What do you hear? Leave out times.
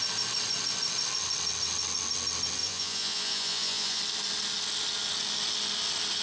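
Angle grinder grinding the steel of a truck rear axle shaft near its flange while the shaft turns in a lathe, a loud high grinding whine.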